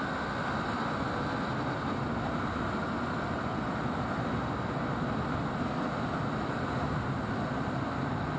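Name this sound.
motorcycle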